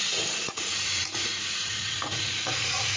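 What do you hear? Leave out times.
Cauliflower and potato sizzling as they fry in a metal kadai, with a slotted metal spoon scraping and tapping against the pan as the mixture is stirred.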